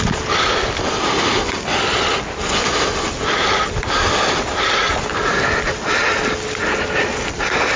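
Footsteps swishing through dry grass with the heavy breathing of a person walking briskly, in an irregular rhythm of soft rustles and breaths.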